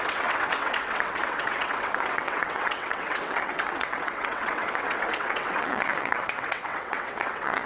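Audience applauding: a dense run of hand claps from a roomful of people, thinning out and fading toward the end.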